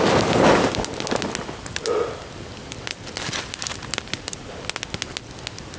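Campfire crackling with many sharp snaps and pops. A plastic zip-top bag of wood chips rustles in the first second and a half.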